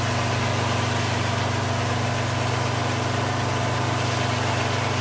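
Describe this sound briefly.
Detroit Diesel engine running at a steady speed, driving a Frick circular sawmill while it saws a pine log.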